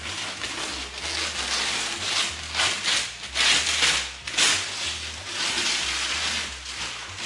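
Masking paper and tape being torn off a freshly painted car body: paper crackling and ripping in uneven pulls, loudest about two and a half to four and a half seconds in.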